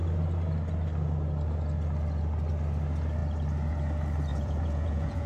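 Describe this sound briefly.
Heavy diesel engine of earthmoving equipment running hard, a loud deep drone.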